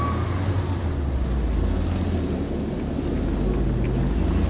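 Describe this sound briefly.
Audi A6 engine running and revving as the car is driven in tight turns on snow.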